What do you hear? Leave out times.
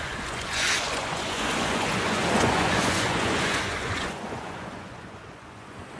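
Ocean surf breaking on a beach.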